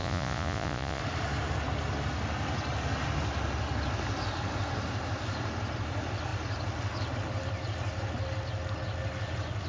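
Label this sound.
motorboat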